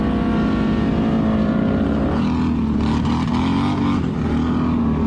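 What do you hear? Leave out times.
ATV engine running hard.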